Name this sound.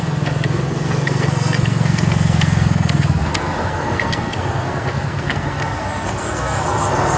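vehicle engine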